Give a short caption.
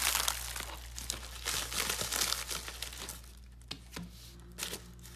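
Hands tearing open and crinkling a padded bubble mailer.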